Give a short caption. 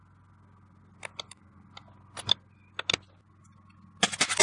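Small metallic clicks and taps as a bridge rectifier is seated and screwed down onto an aluminium heatsink.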